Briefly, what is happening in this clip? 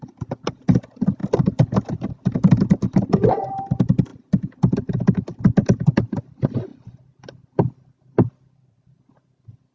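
Typing on a computer keyboard.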